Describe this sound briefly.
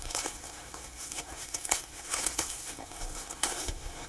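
Clear plastic shrink-wrap being torn and crinkled off a Topps baseball card box, in irregular crackles.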